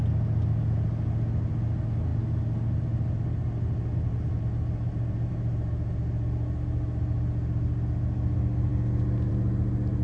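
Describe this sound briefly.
1984 Ford F150 4x4's engine idling after a cold start, heard from inside the cab.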